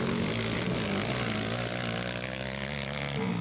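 Single-cylinder four-stroke 230cc dirt-bike engines running on the race track, the pitch shifting with the throttle and stepping up about three and a half seconds in.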